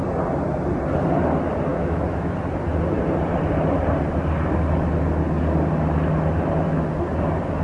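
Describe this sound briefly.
Steady engine drone of a moving vehicle, a low hum with rumbling noise, holding level throughout.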